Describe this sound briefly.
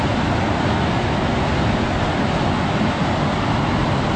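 Aquarama Stargate S10 rollover car wash machine running: a loud, steady rushing noise that does not change.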